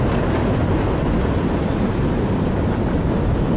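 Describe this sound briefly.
Surf washing over a rock ledge, with wind buffeting the microphone: a steady rushing noise, strongest at the low end.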